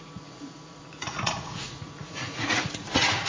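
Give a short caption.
Metal fork scraping and clinking against a glass bowl while mashing soft bread crumb with fried onions.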